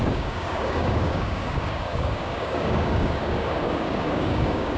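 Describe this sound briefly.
Wind buffeting the microphone in uneven gusts over the steady wash of surf breaking on the beach.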